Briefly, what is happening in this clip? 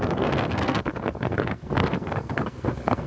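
Strong wind buffeting the microphone on a boat at sea, over the running boat engine and waves, loud and uneven with brief dips.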